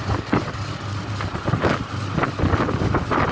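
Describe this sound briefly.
ÖBB class 5047 diesel railcar running into a station.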